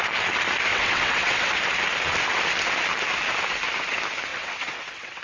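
Steady rain, a dense patter of small drops, fading out over the last couple of seconds.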